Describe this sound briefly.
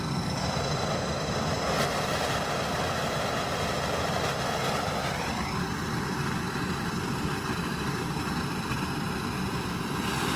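Large leaf-blower-fed rocket casting burner firing steadily, a continuous rush of burning fuel and forced air, running without its oxygen lances.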